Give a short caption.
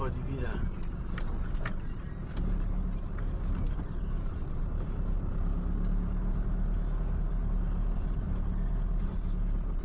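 Steady diesel engine and road noise of a Mercedes-Benz Sprinter van being driven, heard from the cab.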